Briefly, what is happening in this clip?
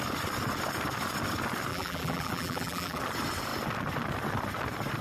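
Motorcycle riding steadily at speed: the engine runs under a continuous rush of wind buffeting the camera's microphone, with no breaks or gear-change surges.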